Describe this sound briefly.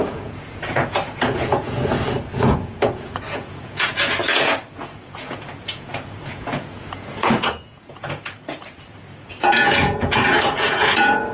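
Steel lathe fittings and hand tools being handled and set down on a lathe: irregular metallic clanks, clicks and scrapes.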